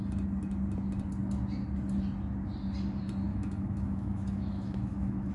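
A steady low motor hum with one constant tone, with faint light ticks scattered through it.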